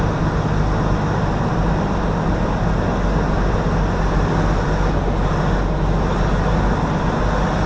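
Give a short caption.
Semi truck's diesel engine and road noise heard from inside the cab as the truck drives slowly, a steady low rumble.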